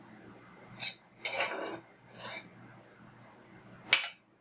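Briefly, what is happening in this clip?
A metal spoon scrapes and knocks against the inside of a pressure-cooker pot while stirring cooked quinoa with brown sugar. There are about eight short, irregular strokes.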